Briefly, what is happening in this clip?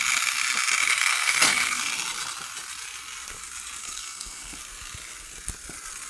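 Battery-powered toy train running on plastic track.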